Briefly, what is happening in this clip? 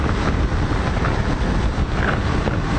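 Paramotor engine and propeller running steadily in flight, mixed with heavy wind noise buffeting the microphone.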